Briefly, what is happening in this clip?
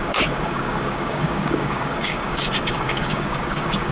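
Bowman Chrome baseball cards being flicked through and handled.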